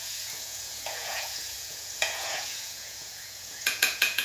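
A metal spoon stirring warm spiced oil in a small pot, over a faint steady sizzle, with a quick run of sharp clinks of the spoon against the pot's side near the end.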